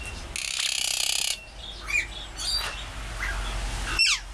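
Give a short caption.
Quaker parrots (monk parakeets) calling.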